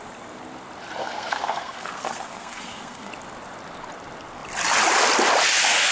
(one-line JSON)
{"title": "Kissamos, Crete, sea and sand", "date": "2019-04-30 12:35:00", "description": "om the seashore, waves playing with stones and sands", "latitude": "35.51", "longitude": "23.63", "altitude": "2", "timezone": "Europe/Athens"}